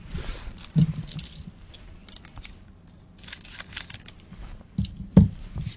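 Foil wrapper of a 2022 Topps Series 1 baseball card pack crinkling as it is handled, then snipped open with scissors about three and a half seconds in. A loud thump comes shortly before the end.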